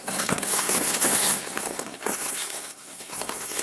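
Paper wrapping crinkling and rustling as it is unfolded by hand from around a potted plant, loudest about a second in.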